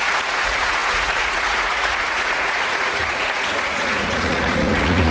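Audience in a hall applauding, steady dense clapping.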